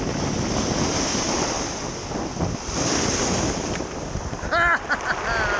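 Wind buffeting the microphone over surf washing up and draining back on a pebble beach. Near the end come two short high-pitched calls.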